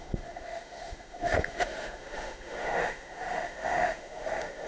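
Muffled sound picked up by a camera held underwater in the sea. There are a few sharp knocks in the first two seconds, then a steady two-pitched hum that swells and fades about once a second.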